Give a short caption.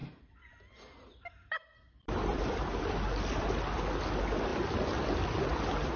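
Water spraying from a ground-level fountain jet.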